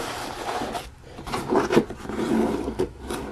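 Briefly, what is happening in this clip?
Trading cards handled on a table: a series of short rustles and scrapes as a stack of cardboard cards is gathered up and set down.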